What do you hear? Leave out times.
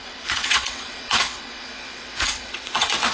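Typing on a computer keyboard: short runs of keystrokes, each ending in a single heavier stroke, three runs in all.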